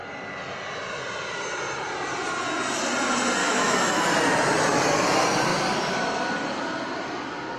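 Jet airliner flying past: the engine roar starts suddenly, swells to a peak about halfway through and then fades, its pitch dropping as it passes.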